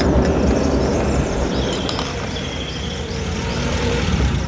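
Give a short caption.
Small hatchback's petrol engine running at low speed as the car rolls along a dirt track and draws up.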